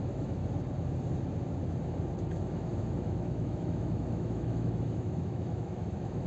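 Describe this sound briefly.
Steady drone of a Scania R500 truck cruising at motorway speed, its engine and tyre-on-road noise heard from inside the cab as a low, even rumble.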